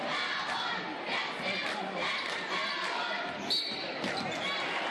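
Crowd noise filling a large gymnasium, with a basketball bouncing on the hardwood court. A brief high whistle, from a referee's whistle, sounds about three and a half seconds in.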